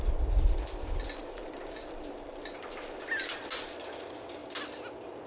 Montreal: Point St-Charles - Point St-Charles
equipment used: Zoom H4
QC, Canada, 21 March, ~09:00